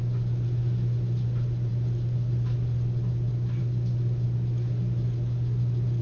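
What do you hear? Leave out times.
Steady low hum of room background noise.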